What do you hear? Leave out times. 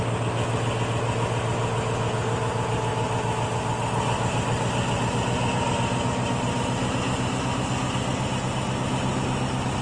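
Diesel locomotive of a freight train running steadily at low power, with a low, even engine drone.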